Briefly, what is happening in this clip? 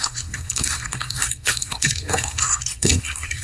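Hands squeezing and kneading clear slime packed with beads, glitter and sequins: irregular sticky crackles and clicks, with denser bunches of crackling now and then.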